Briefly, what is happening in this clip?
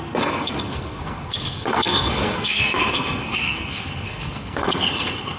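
Tennis rally on a hard court.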